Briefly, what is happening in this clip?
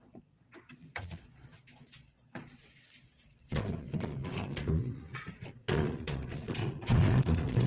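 Close-up scraping, rubbing and knocking as a corrugated plastic drain hose is worked onto a washing machine's drain pump outlet.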